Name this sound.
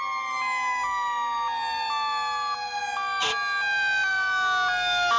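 fire truck siren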